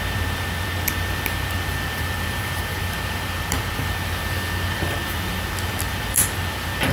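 K'nex plastic rods and connectors clicking as they are snapped together by hand. A handful of faint, sparse clicks, the sharpest about six and a half seconds in, over a faint steady hum.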